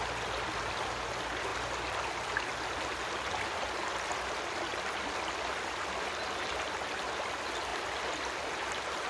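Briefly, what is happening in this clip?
Creek water flowing, a steady, even rush of running water.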